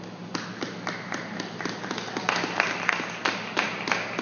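Hand clapping close by, starting about half a second in, at about three claps a second, over a steady low hum.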